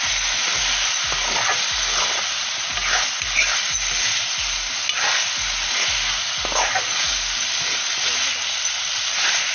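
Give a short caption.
Chicken and banana flower sizzling in a black iron kadai while a spatula stirs the mix, scraping against the pan in repeated strokes over a steady frying hiss.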